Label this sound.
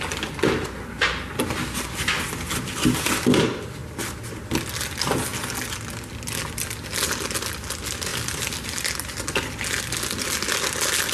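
hand rustling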